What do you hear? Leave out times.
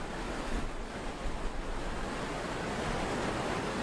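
Churning white-water wake of a ship at sea, a steady rushing hiss of water.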